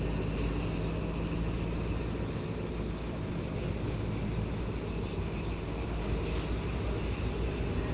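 Passenger train coaches rolling slowly past along the platform: a steady rumble of wheels on rail with a low hum, and a couple of short clicks near the end.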